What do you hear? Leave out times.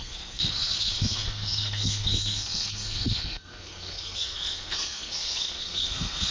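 Many small birds chirping busily and continuously in the trees.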